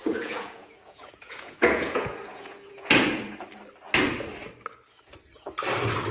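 A bucket on a rope dipping into the shallow water at the bottom of a nearly dry well: about five sudden splashes and knocks, each ringing briefly in the shaft.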